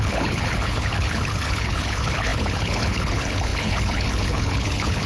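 Aquascape pondless waterfall: water running and trickling steadily over the rocks of the falls into the basin. A brief low thump comes just after the start.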